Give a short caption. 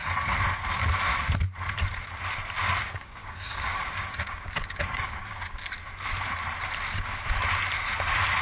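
Mountain bike clattering down a rocky trail with wind rushing over the bike-mounted camera's microphone.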